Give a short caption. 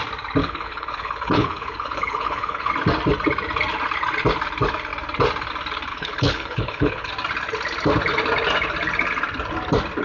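Rail-wheeled farm tractor's diesel engine running steadily while it moves a loaded hopper wagon along the track. Many sharp, irregular clanks and knocks sound over it throughout.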